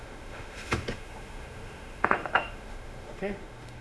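Ceramic espresso cups being lifted off the espresso machine's drip tray: a single knock about a second in, then a quick cluster of clinks, one ringing briefly.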